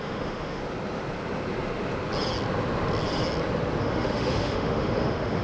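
Steady rushing of flowing river water, with three short, high-pitched buzzy sounds in the middle.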